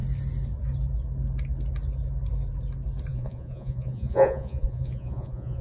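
A cat eating shredded chicken in gravy from a plate: soft wet chewing with small clicks throughout, one brief louder sound about four seconds in, and a steady low hum underneath.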